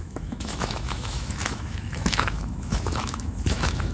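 Footsteps crunching on loose gravel, with irregular crunches all through.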